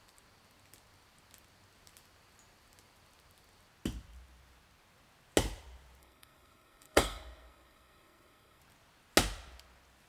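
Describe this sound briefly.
Campfire crackling with scattered small pops.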